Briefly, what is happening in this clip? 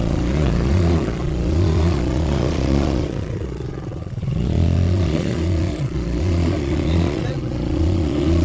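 Dirt bike engines revving up and down over and over as they climb a steep, rutted dirt trail.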